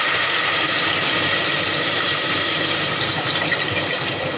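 Water pouring in a steady stream from a plastic jug into a metal cooking pot of fried chicken and spices, slowly getting quieter as the pour goes on.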